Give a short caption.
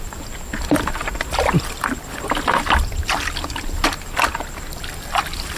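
Muddy water in a shallow pit sloshing and splashing as hands and a plastic bucket scoop through it. It comes in irregular splashes.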